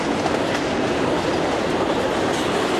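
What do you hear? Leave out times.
Double-stack intermodal freight train approaching and passing.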